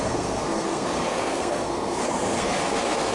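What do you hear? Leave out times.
Ocean surf.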